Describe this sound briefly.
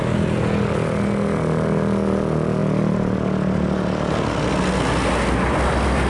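Diesel engines of large intercity coaches running loudly under load as they pass close by on a climbing road.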